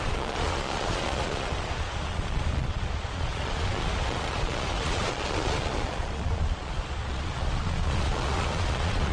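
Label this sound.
surf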